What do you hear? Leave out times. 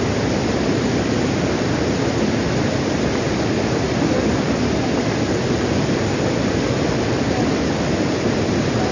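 Shallow stream flowing over rocks and gravel, a steady rushing of water.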